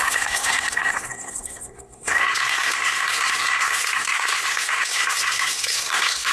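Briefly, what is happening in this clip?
Dozens of black marbles rolling and clattering down a wooden marble run, knocking against each other and the wooden walls in a dense, continuous rattle.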